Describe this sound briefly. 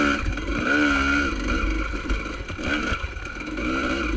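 2000 Honda CR250R's single-cylinder two-stroke engine being ridden hard, revving up and falling back again and again, with a steady low wind rumble and a couple of sharp knocks from the bike over rough ground.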